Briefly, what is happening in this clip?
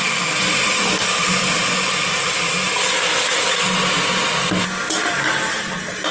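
Raw mutton sizzling in hot oil and masala in a metal pot, with the sizzle slowly fading.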